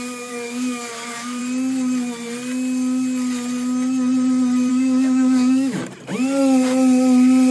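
Air-powered orbital sander with a 40-grit disc sanding down a welded patch on a car's steel wing: a steady whine with overtones. About five and a half seconds in it briefly slows and then picks back up to speed.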